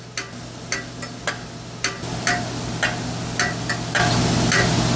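Regulator-style pendulum wall clock ticking evenly, about two ticks a second, over a low steady hum that grows louder partway through.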